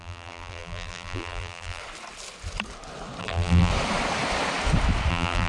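Surf washing over a pebble beach, building to a steady rush, with gusts of wind buffeting the microphone in the second half and a couple of sharp clicks.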